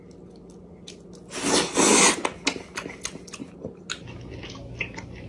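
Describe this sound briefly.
Close-up mouth sounds of a man biting into and chewing a blackened banana.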